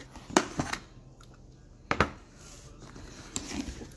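Cardboard jersey box being handled and opened: a few sharp knocks and taps of cardboard, then soft sliding and rustling as the inner tray comes out.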